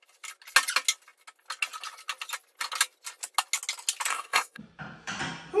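Metal clinking and clanking as the dozer's steel box is worked loose and lifted off: many irregular sharp clicks for about five seconds. Near the end a low strained grunt from the effort of the lift.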